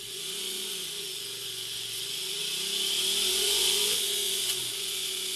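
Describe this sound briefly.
Ducati Multistrada 950's V-twin engine revved up and down repeatedly with the bike standing still, first through its stock silencer and later through a MIVV Double Gun twin-outlet exhaust.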